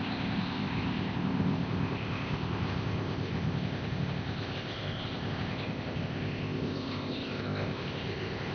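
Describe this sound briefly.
Steady road traffic noise, cars and motorcycles driving past on the bridge deck, a continuous low rumble.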